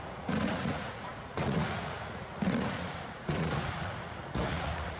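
Aerial fireworks shells bursting overhead: five loud bangs about a second apart, each trailing off in a long rolling echo.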